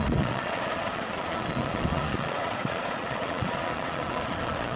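Kubota DC70 combine harvester's diesel engine running steadily as the tracked machine crawls up a ramp onto a small ferry boat, with a few low knocks in the first half second and a few more around the middle.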